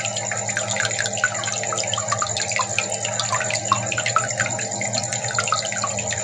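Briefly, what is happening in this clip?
Aquarium water bubbling and trickling steadily, with many small quick plinks, over a faint low hum.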